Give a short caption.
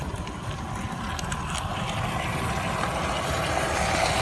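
LGB "Rusty" garden-railway model locomotive running on the track: a steady whirr from its motor and gears with sharp clicks from the wheels on the rails.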